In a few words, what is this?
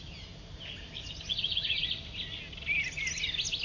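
bird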